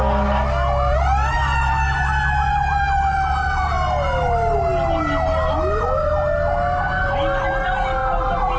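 Fire truck sirens going, several at once: slow wails rising and falling, with a fast warbling yelp over them. Under them is the steady low rumble of the truck's engine and the road, heard from inside the moving cab.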